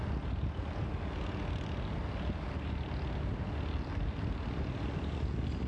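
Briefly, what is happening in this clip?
Diesel-electric locomotive TR10, a TasRail TR class, running its engine under load as it pulls a cement train slowly away.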